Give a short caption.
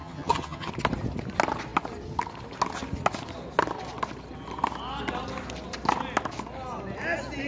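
One-wall handball rally.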